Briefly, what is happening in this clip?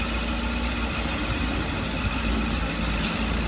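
Heavy diesel engine of earthmoving machinery, a bulldozer or dump truck, running continuously with a deep steady rumble.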